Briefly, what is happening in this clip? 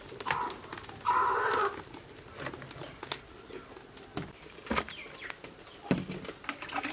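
Hands rubbing salt and seasoning into whole red-tail fish in a metal bowl, with scattered clicks and knocks against the bowl.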